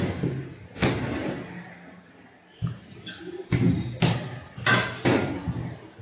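Hands patting and pressing a slab of risen cakwe (yu char kueh) dough flat on a silicone mat over a stainless-steel worktop, giving a series of irregular soft thuds, about eight in all, bunched in the last few seconds.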